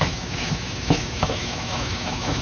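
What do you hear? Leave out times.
Shrimp frying in oil in a nonstick pan on high heat, stirred with a wooden spatula: a steady sizzle with scattered sharp pops and clicks.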